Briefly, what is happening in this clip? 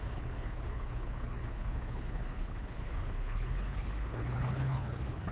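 Street traffic dominated by a large road vehicle's engine running steadily.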